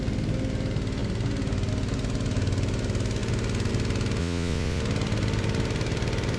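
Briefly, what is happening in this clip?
An engine running steadily at a constant speed.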